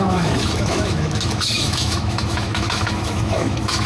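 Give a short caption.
Goat eating Oreo biscuits from a metal bowl: scattered crunching and licking clicks.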